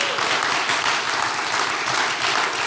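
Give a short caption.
Audience applauding, many hands clapping steadily, for a member's multi-year recovery milestone.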